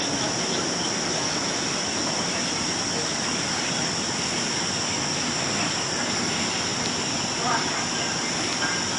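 Steady, high-pitched chorus of insects, unbroken throughout, over a faint outdoor background hush, with a brief faint call about seven and a half seconds in.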